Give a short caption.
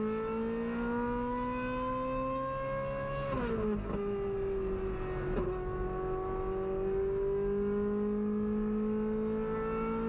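Ferrari 458 Spider's naturally aspirated V8 accelerating under load.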